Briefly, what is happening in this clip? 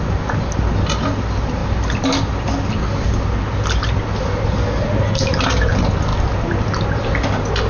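Hands rubbing and swishing fish in a steel bowl of water: irregular splashes, drips and small knocks against the metal.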